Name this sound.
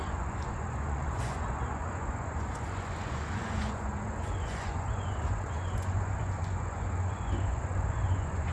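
insects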